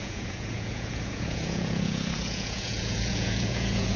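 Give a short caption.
Steady hiss of rain and wind.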